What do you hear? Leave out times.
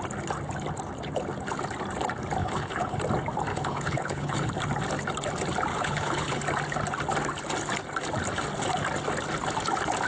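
Water gurgling and trickling along the hull of a small sailing dinghy under way, a steady uneven wash with no let-up.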